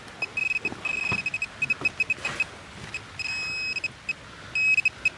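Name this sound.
metal detector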